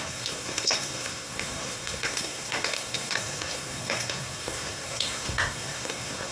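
Hot oil in a wok popping and crackling around a pandan cucur batter fritter as it deep-fries. Irregular sharp pops, a few a second, over a faint sizzle.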